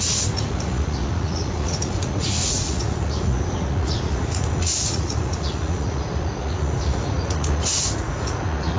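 Bicycle tyre being inflated with a hand pump: four strokes, each a short hiss of air, about two and a half seconds apart.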